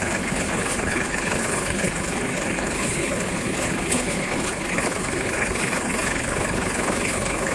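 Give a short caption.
Escort tractor's diesel engine running steadily under load while pulling a mounted disc plough through the soil.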